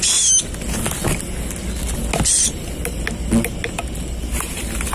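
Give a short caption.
Plastic bag crinkling in two short bursts.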